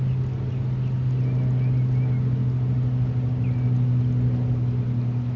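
Steady low hum of a water pump motor with water running. A few faint, short, high chirps sound over it.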